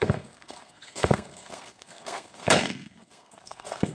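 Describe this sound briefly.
Gunshots from a long gun in a competition string.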